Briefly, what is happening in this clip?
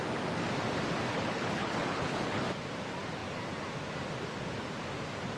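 Rushing water of a small rocky forest waterfall and its stream, running high with rainy-season water.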